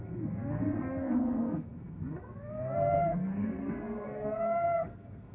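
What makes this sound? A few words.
cattle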